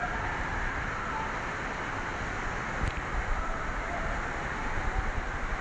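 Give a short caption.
Steady outdoor rushing noise with heavy wind rumble on the microphone, over which faint distant shouts rise now and then.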